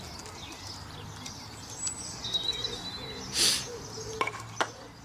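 Croquet mallet striking a ball with one sharp knock about three seconds in, followed by two lighter clicks. A few brief bird chirps come before it, over a steady low outdoor hum.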